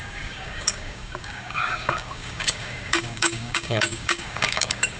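A series of sharp clicks and taps, most of them bunched about three to four seconds in at roughly three a second, as a car air-conditioning compressor's clutch pulley is turned and handled by hand. Faint low voices are heard underneath.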